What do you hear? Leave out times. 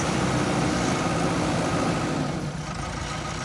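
JCB 3DX backhoe loader's diesel engine running as the backhoe arm digs.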